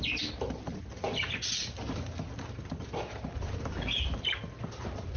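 Budgerigars giving short, scattered chirps, with a louder rustling burst about one and a half seconds in.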